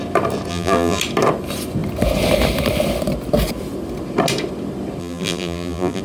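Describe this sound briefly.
Small plastic toy figures and playset pieces being handled and set down on a wooden table: a scatter of light clicks and taps, about a dozen in all.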